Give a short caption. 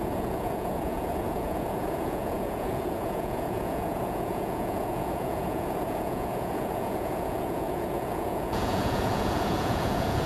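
Steady drone of a Cessna 172's piston engine and propeller with rushing airflow, heard inside the cabin in flight.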